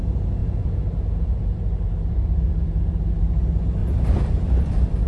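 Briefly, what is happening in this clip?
Diesel engine and turbocharger of First Bradford single-deck bus 69571 pulling along, heard from inside the passenger saloon.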